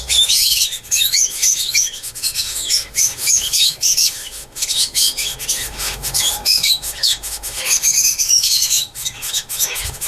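Zebra finches chirping in an aviary: a dense, continuous run of short, high-pitched calls with many quick clicks among them.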